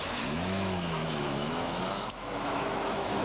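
Road vehicles on an open road: an engine note rises in pitch about half a second in and then wavers, with a heavy lorry passing close by near the end.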